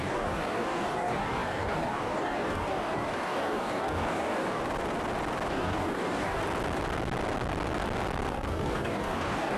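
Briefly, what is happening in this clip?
Go-kart engine running continuously at speed through a lap, picked up by a camera mounted on the kart itself, very loud and at the recording's limit throughout.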